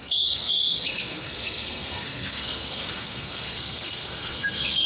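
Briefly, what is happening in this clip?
Songbirds singing.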